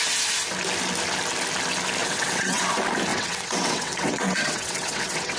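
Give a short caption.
Chicken in a wet spice masala sizzling in a metal kadai while being stirred and fried down.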